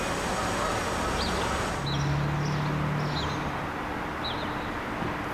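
Outdoor urban ambience: a steady rumble of distant traffic, with a lower engine hum swelling for a couple of seconds about two seconds in, and short high bird chirps about once a second.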